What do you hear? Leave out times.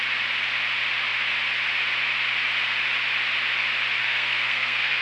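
Steady hiss of rain falling on an osprey nest, picked up by the nest camera's microphone, with a faint low hum underneath.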